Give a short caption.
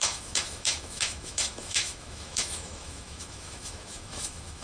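Finger knuckles cracking.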